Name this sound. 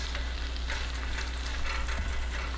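stir fry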